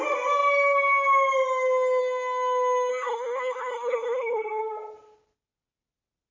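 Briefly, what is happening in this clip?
Young pit bull howling.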